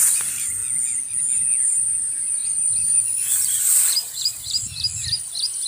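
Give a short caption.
Field ambience: birds chirping in quick repeated notes over a steady high-pitched insect drone, ending in a fast run of short rising chirps. Soft low thumps from wind or handling on the microphone.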